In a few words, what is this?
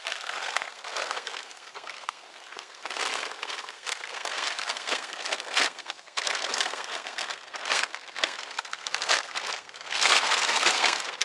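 paper bag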